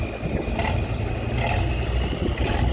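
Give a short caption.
Diesel engines of wooden fishing boats running as they motor through the harbour.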